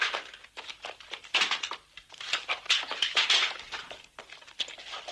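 Footsteps and shuffling of several people, in irregular noisy bursts.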